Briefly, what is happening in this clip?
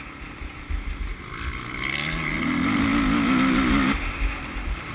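Motocross bike engine revving hard and easing off again and again.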